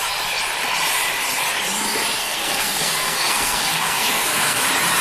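Native Instruments Mysteria's Latin Whisper choir patch playing: a dense, steady wash of many breathy whispered voices, slowly shifting as the control pad is moved.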